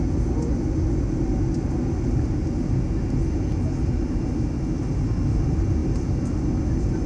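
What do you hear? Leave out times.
Steady in-flight cabin noise of a Boeing 767-300 airliner, heard from a window seat over the wing: the drone of its Rolls-Royce RB211 turbofan engines mixed with airflow, strongest in the low range and unchanging throughout.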